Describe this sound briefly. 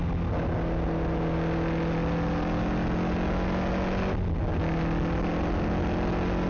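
Caterham Superlight's engine heard from the open cockpit under hard acceleration.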